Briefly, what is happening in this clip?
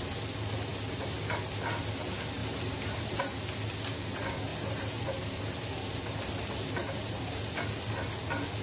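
Chopped vegetables sizzling in hot oil in a frying pan, stirred with a wooden spatula that taps and scrapes the pan now and then.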